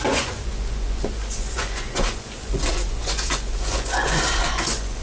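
Scattered light knocks and clicks, with a brief rustle about three and a half seconds in, from groceries and their packaging being handled and unpacked.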